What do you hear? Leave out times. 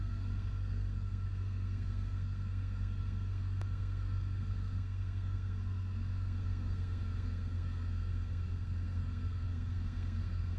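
Cessna 152's four-cylinder Lycoming O-235 engine and propeller droning steadily in flight, heard inside the cockpit.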